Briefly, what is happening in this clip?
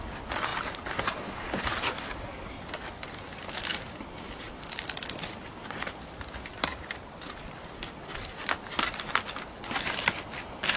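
Aluminium foil crinkling and tearing as a foil packet is unwrapped by hand, in a run of short, crisp crackles.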